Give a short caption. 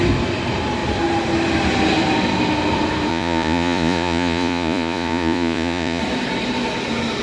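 Berlin S-Bahn Class 481 electric multiple unit arriving and braking to a stop. It grows from faint to loud as it comes in and passes. Its traction motors whine in steady tones that slowly fall in pitch as it slows.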